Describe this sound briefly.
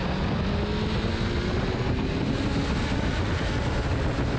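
Motorcycle engines accelerating hard through the gears under heavy wind noise: the pitch climbs, drops back at each upshift and climbs again, several times over.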